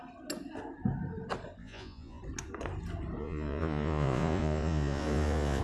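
Thin plastic sheets crinkling, with a few light knocks against glassware, as the coloured plastic covers are lifted off the beakers. From about three and a half seconds in, a steady low rumble builds underneath.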